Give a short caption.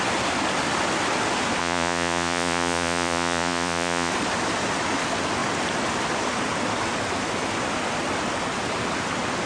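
Mountain stream rushing and splashing over rocks and small cascades, a steady rush of water.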